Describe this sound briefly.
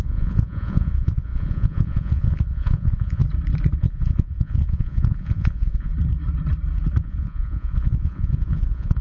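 Dog scooter rolling fast over a rough gravel and dirt trail: a steady low rumble from the wheels, with constant rattling and sharp clicks from stones and the frame.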